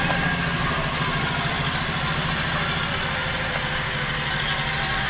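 A steady, low engine-like idling hum with a fast pulsing beat. Its tone fades out near the end.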